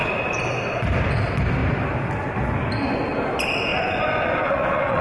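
Basketball bounced on a hardwood gym floor during play, a few low thumps with short high squeaks of sneakers on the court and players' voices calling out.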